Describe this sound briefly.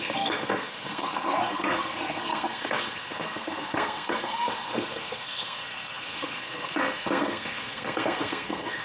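Leatherman Juice multitool corkscrew being twisted into a wine cork and levered against the bottle neck: irregular metal-on-glass clicks and knocks with short runs of squeaks from the cork. A steady high-pitched whine runs underneath.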